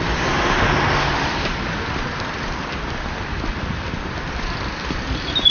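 Street traffic: a car passing on the road, its tyre and engine noise swelling and then fading over the first two seconds, followed by a low steady traffic hum. A brief high-pitched squeak comes near the end.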